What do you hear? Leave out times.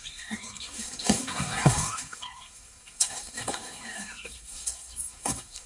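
Young kittens mewing: many short, thin cries that rise and fall in pitch, scattered throughout. There is some rustling and bumping.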